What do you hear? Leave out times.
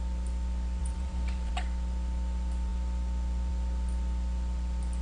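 Steady low electrical hum with a few faint, scattered computer mouse clicks.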